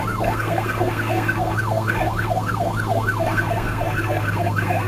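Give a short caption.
Star fire truck's siren, heard from inside the cab over the drone of the truck's engine. The siren falls slowly in pitch.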